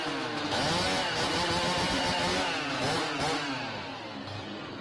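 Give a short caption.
Two-stroke engines of a Kawasaki Ninja Super Kips motorcycle and a Maestro CS6500G petrol chainsaw idling together.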